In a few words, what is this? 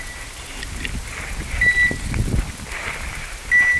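beeper collar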